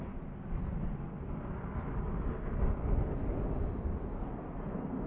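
Distant jet rumble of the F-22 Raptor's twin F119 turbofan engines, a steady noisy roar with no clear tone as the fighter flies far off.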